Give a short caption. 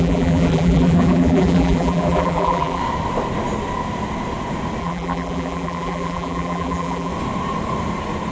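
SMRT C151 metro train running at speed, heard from inside the car: a continuous rumble of wheels on rail under a steady high whine.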